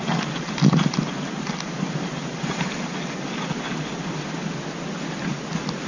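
Steady rushing wind noise on an outdoor microphone, with a few faint clicks or rustles, the strongest about half a second in.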